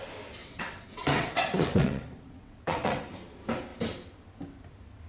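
Kitchen dishes and cookware clattering and knocking as they are handled, in a run of separate knocks, loudest about one and a half seconds in.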